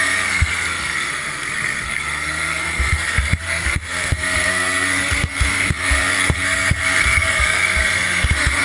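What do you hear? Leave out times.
Ski-Doo Safari Citation 250 snowmobile's two-stroke engine running under way, its pitch rising and falling several times with the throttle.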